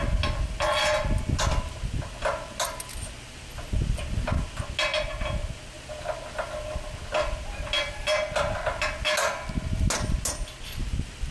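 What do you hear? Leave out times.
Irregular metallic clinks and knocks of tools, bolts and nuts against the steel frame of a concrete block moulding machine as the mould is bolted to its carrier, some with a short ring.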